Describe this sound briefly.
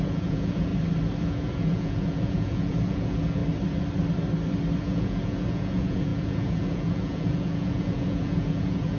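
A steady mechanical hum, even and unchanging, with a constant low drone.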